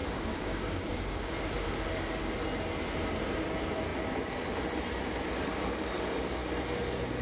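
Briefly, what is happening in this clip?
Freight train box and louvre wagons rolling slowly round a tight S-bend, a steady rumble of wheels on rail.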